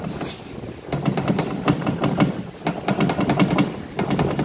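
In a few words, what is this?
axle gears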